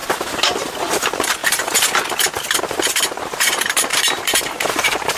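Rain falling on tent fabric: a dense, irregular crackle of drops.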